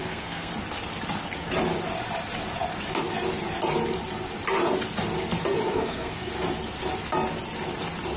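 Green banana pieces frying in oil and spice paste in a pan, with a steady sizzle. They are being stirred, and the utensil knocks and scrapes against the pan at irregular moments.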